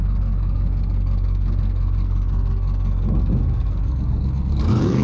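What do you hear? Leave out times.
Twin-turbo Dodge Demon V8 making a drag pass on its wastegate springs alone, with the boost controller off.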